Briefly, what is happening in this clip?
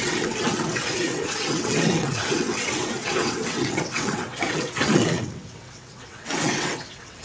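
Milk squirting in quick rhythmic jets into a steel bucket as a Murrah buffalo is milked by hand.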